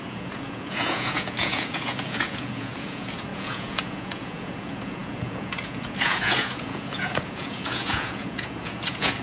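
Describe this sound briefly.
Close-up eating sounds: wet chewing, lip smacks and slurps as a person bites and chews soft braised eel strips and noodles, in scattered irregular clicks over a steady low hum.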